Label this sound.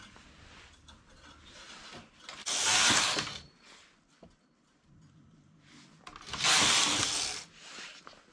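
knitting machine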